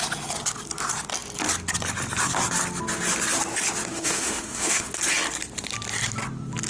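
A cardboard box being opened by hand, its flaps rubbed and pulled open, with plastic wrapping crinkling as the contents are slid out. The sound comes in irregular scrapes and rustles, loudest about four and a half seconds in.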